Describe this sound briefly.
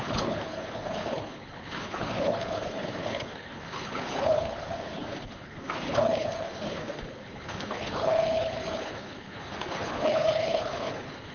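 Automatic carton packing machine for 200 g detergent cartons running through its cycle.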